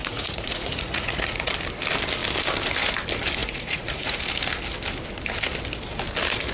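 Clear plastic bag being opened and handled, crinkling softly in a run of small crackles, with a slightly louder crackle about six and a half seconds in.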